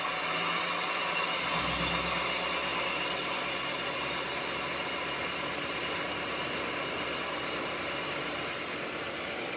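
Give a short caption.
Diesel pickup engine idling, heard right at the exhaust outlet of an axle-dump exhaust.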